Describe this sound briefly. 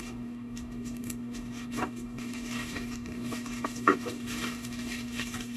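A few faint, short plastic clicks and taps as a tiny plastic resin bottle is handled and tipped over a miniature cup, over a steady low hum.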